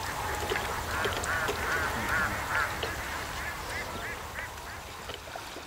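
Birds calling, with a quick run of short repeated calls in the middle, over a steady low background that fades down near the end.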